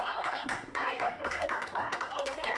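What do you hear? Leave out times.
Children clapping their hands in scattered, irregular claps, with children's voices calling and chattering over them.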